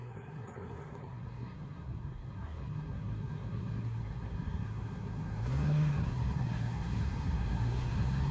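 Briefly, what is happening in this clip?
Off-road Jeeps' engines running as they crawl a rocky desert trail.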